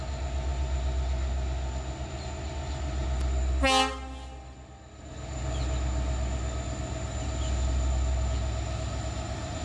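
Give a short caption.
Twin WDP4D diesel-electric locomotives hauling a passenger train, their 16-cylinder two-stroke EMD engines running with a low pulsing rumble that grows louder as they draw close and pass.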